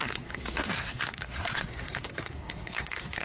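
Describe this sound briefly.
Thin clear plastic crinkling and crackling as the peel-off seal is torn from a plastic salsa tub and the clear lid is handled, in irregular runs of crackles.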